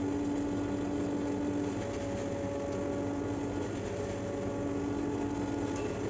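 Tractor-driven forage mill grinding dried alfalfa, running with a steady hum and a few held tones as hay is fed into it.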